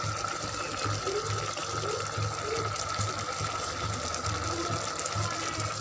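Rice in jaggery syrup simmering in an aluminium pot, a steady watery bubbling hiss as the liquid boils down.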